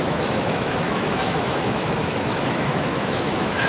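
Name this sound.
ambient noise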